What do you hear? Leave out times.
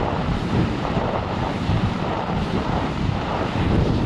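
Wind buffeting an onboard camera microphone on a descending rocket section hanging under its parachute: a steady rushing noise with occasional louder gusts and thumps.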